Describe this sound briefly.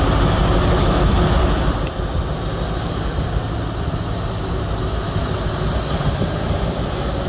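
Alstom diesel-electric locomotive of the State Railway of Thailand pulling a passenger train slowly past at close range as it arrives to stop, its diesel engine running with a low drone. The passenger coaches follow, wheels rolling on the rails.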